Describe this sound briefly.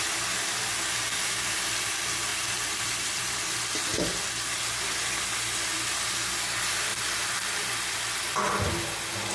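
Squid frying in a pan with tomato, onion and chili: a steady sizzle, broken by about eight short knocks of a wooden spatula stirring in the pan.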